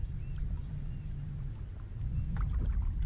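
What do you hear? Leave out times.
Canoe on the water: paddle splashes and water sounds.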